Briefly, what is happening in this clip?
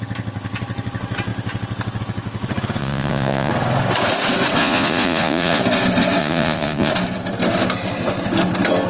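Honda Rancher 420 ATV's single-cylinder engine running under load while working a gravel pile, revving up in stretches.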